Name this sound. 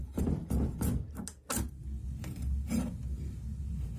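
hacksaw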